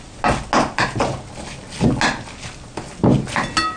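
Wooden spoon knocking and scraping against a bowl while tossing diced vegetables in oil, about eight irregular knocks, with a short ringing clink near the end.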